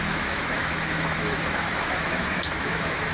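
Steady frying hiss from the takoyaki-style balls cooking on the hot gas-fired pan, with one sharp click about two and a half seconds in.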